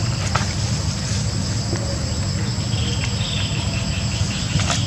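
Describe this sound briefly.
Steady high-pitched buzzing chorus of insects, over a low steady rumble, with a few faint clicks.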